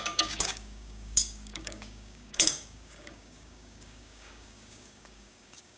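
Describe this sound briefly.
Brass parts of a Panther truckmount's chemical pump clinking and tapping as they are handled, fitted together and set in a steel bench vise: scattered sharp metallic clicks in small clusters.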